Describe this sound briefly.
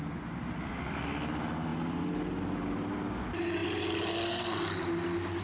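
Several modified cars' engines and exhausts running loud as the cars drive off one after another.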